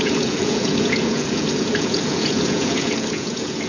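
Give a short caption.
Seasoned broth boiling and sizzling steadily in a wok, stirred now and then with a spatula.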